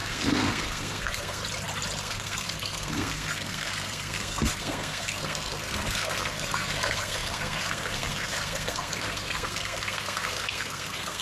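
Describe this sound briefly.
Steady trickle of water running into a fish pond over a low steady hum.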